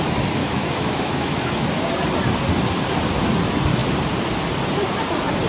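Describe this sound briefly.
Heavy rain pouring steadily on leaves and the ground, an even rushing hiss, mixed with the rush of a swollen, muddy mountain stream in flood.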